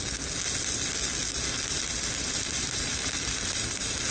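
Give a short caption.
Shielded metal arc (stick) welding arc from an E7018 electrode, burning steadily while laying a fill pass in a horizontal groove weld.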